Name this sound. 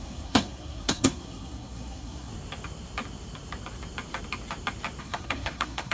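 clicking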